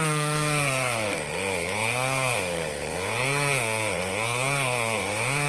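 Two-stroke chainsaw engine revved up and down again and again, its pitch rising and falling in a series of blips with no pause between them.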